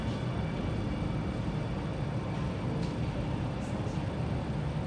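Alstom Metropolis C830C metro train running, heard from inside the carriage: a steady low rumble with a faint steady high whine over it.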